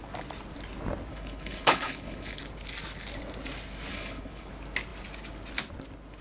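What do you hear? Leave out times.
Handling noise from unpacking a phone screen: a cardboard box and a bubble-wrap bag rustling and crinkling, with a few sharp clicks and taps, over a steady low hum.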